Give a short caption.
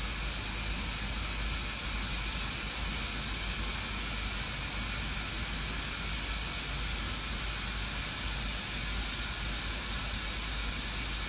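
Electric welding arc burning steadily on 8-inch steel pipe: a continuous hiss with a constant high tone over it, unbroken throughout.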